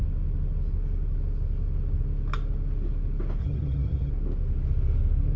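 Dennis Enviro500 MMC double-decker bus heard from inside: its diesel engine running with a steady low hum, a couple of sharp clicks in the middle, and the engine note rising as the bus pulls away near the end.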